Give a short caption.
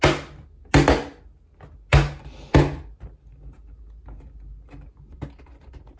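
Plastic bottom cover of a Lenovo IdeaPad S145 laptop snapping into its clips as it is pressed down around the edges.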